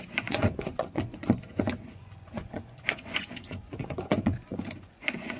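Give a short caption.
Irregular metallic clanks, taps and scrapes of a screwdriver and loose metal parts being worked against a car's rear-seat frame and floor pan, with a few squeaks of metal rubbing.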